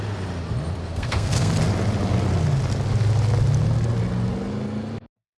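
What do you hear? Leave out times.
Tow truck engine running and revving, its pitch rising and falling and growing louder.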